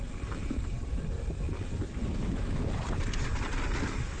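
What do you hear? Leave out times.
Mountain bike riding fast down a dirt trail, heard from a bike-mounted camera: wind buffeting the microphone and the rumble of knobby tyres on dirt, with frequent short clatters from the bike over bumps.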